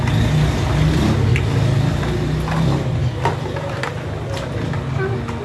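A steady low mechanical hum, with a few light clicks and splashes as plastic toys are moved about in a basin of water.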